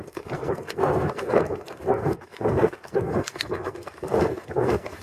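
A horse's hoofbeats on a dirt trail, heard from the saddle: a steady rhythm of dull thuds and rustling as it moves along briskly.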